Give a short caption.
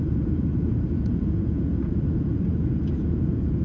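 Steady, low-pitched noise of a Boeing 737-800's jet engines and airflow heard inside the cabin, holding an even level throughout.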